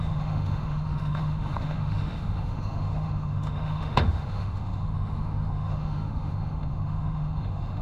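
Boat's outboard motor idling with a steady low hum while water splashes at the stern as a large striped bass is landed. A single sharp knock sounds about four seconds in.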